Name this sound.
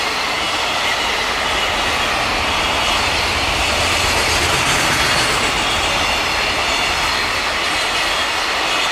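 freight train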